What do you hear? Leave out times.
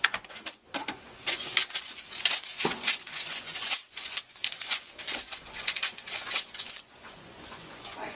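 Library books being handled and set down on a desk: a string of short knocks and clicks, with paper slips rustling between them.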